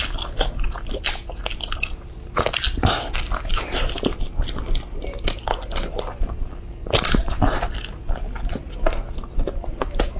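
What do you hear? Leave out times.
Close-miked chewing and biting of soft cream-filled bread, with many short wet mouth clicks and smacks.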